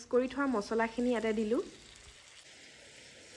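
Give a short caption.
Whole cumin, bay leaves and whole garam masala sizzling in hot oil in a pan, a steady even hiss.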